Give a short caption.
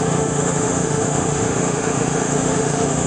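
Small gas engine of a garden tiller running steadily, its rotating tines digging into and churning loose soil.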